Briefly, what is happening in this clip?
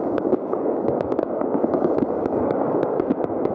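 Fireworks rockets and firecrackers going off from many places at once, far off: a dense, unbroken barrage of overlapping bangs and crackles.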